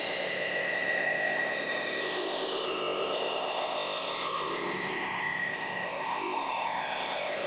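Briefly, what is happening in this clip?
Bäuerle spindle moulder's spindle running free with a steady multi-pitched whine, with no cutter fitted.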